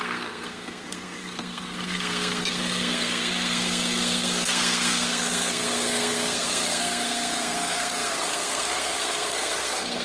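De'Longhi Lattissima One Nespresso machine's pump buzzing steadily as it runs the rinse cycle, flushing water through to clear out the descaling solution. There is a single clunk about four and a half seconds in.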